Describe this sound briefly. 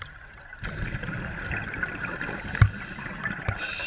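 Scuba regulator breathing heard underwater.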